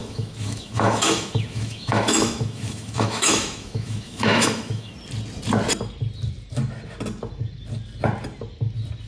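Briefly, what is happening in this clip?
Chef's knife dicing cooked ham slices on a wooden cutting board: irregular sharp knocks of the blade striking the board, with short pauses between runs of cuts.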